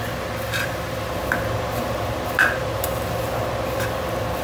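A spatula stirring seasoned puffed rice in a pan, with a handful of sharp taps of the spatula against the pan, the loudest a little past halfway. A faint steady hum runs underneath.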